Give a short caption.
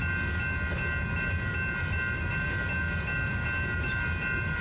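Several railroad crossing bells of mixed types (General Signals Type 3, NEG and Western Cullen Hayes) ringing together, steady and unbroken. Under them is the low, even rumble of a freight train's covered hopper cars rolling through the crossing, with scattered wheel clicks.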